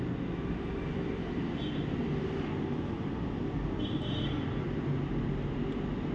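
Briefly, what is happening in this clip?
Steady mechanical hum with an even rushing-air noise and a low drone, unchanging throughout.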